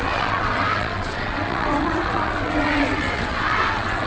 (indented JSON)
{
  "title": "淡水區, New Taipei City - Holiday",
  "date": "2014-04-05 17:27:00",
  "description": "A lot of tourists, Protest crowd walking through\nPlease turn up the volume a little. Binaural recordings, Sony PCM D100+ Soundman OKM II",
  "latitude": "25.17",
  "longitude": "121.44",
  "altitude": "11",
  "timezone": "Asia/Taipei"
}